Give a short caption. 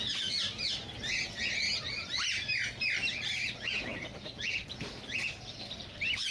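A flock of aviary birds chirping and squawking without pause, many short calls overlapping at once.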